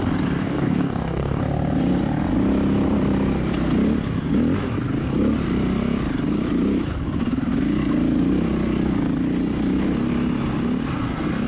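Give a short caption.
Enduro motorcycle engine being ridden off-road, revving up and down constantly as the throttle is worked over rough ground.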